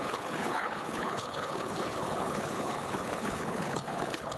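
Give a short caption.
Skateboard wheels rolling over smooth pavement, with knocks from the board during tricks on a ledge.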